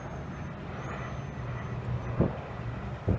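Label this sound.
crossing bell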